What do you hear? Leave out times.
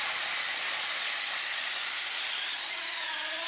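Radio-controlled pulling truck running flat out while it drags a weight sled, making a steady high-pitched whirring hiss.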